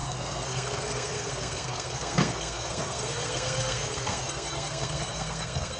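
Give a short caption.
Cordless impact driver running steadily, hammering a screw through a corrugated steel wall panel into the wood behind.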